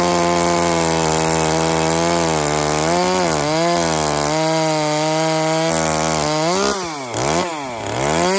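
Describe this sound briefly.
Small two-stroke top-handle chainsaws cutting through a log at full throttle.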